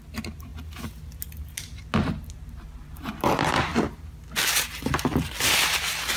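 Small metal clicks and taps of a ratchet and hand tools being handled on a wooden workbench, with a louder clatter about three seconds in. Then a cloth rag rubs and wipes grease for about two seconds.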